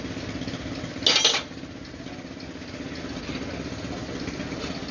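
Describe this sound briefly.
An engine idling steadily throughout.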